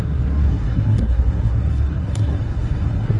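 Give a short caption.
Guinea pigs chewing raw carrot and pepper.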